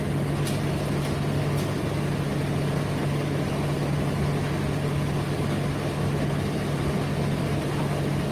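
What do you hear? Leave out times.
Indesit IDC8T3 8 kg condenser tumble dryer running: a steady low motor and fan hum over the drum's rumble, with faint scattered clicks.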